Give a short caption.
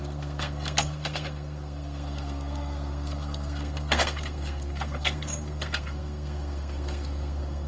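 Kubota mini excavator's diesel engine running steadily under hydraulic load, with scattered sharp clacks and snaps as its steel rake attachment drags and piles brush and branches.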